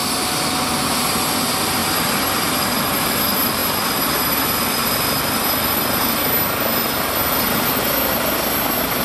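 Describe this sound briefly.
Airbus H135 twin-turbine helicopter running on the ground during start-up, its main rotor turning: a steady turbine whine over rotor noise.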